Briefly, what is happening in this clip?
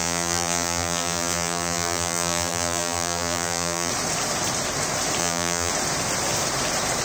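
Steady rain falling on a tiled rooftop terrace and its potted plants, an even hiss of drops.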